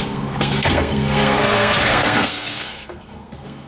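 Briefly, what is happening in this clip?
Automatic broom-handle assembly machine running: clicks and knocks from its pneumatic cylinders and conveyor over a steady motor hum.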